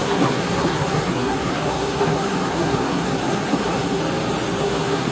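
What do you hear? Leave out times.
Kobelco SK200 excavator's diesel engine running steadily under hydraulic load.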